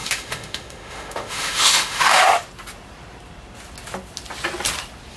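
Handling noises as a wooden sewing-machine tabletop is unpacked, its foam packing pulled off and the top laid on the floor: light clicks and knocks, with a loud scraping rustle lasting under a second about one and a half seconds in, and another near the end.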